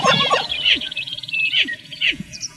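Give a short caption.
Lesser prairie chickens calling on their lek.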